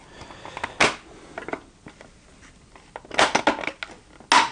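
Sharp plastic clicks as the display PCB is pressed home into the clips of a Samsung ecobubble washing machine's control panel: one about a second in, a short run of clicks after three seconds, and a loud snap near the end.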